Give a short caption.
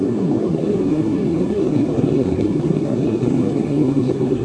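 Gas forge burner running steadily: an even, low rushing noise with no change in level.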